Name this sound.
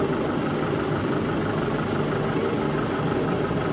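machinery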